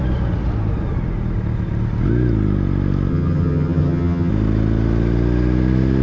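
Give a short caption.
Vehicle engine running under way.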